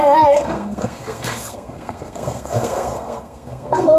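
A child's brief voice at the start, then faint rustling and handling of a cardboard box as it is being opened.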